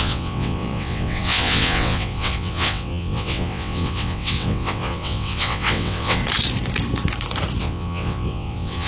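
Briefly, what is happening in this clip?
Foil wrapper of a Panini Prizm football card pack crinkling and tearing as it is opened, in irregular crackles.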